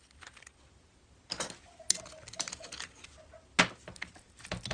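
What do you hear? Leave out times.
Metal clinks, taps and scrapes of hand work on a Riga 12 moped's aluminium engine crankcase as the large gear is taken off.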